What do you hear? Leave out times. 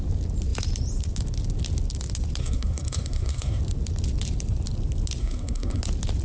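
Campfire crackling: irregular sharp pops and snaps over a steady low rumble of burning wood.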